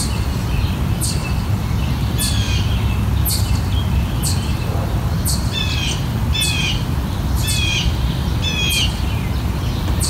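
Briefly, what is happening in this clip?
Songbirds calling outdoors.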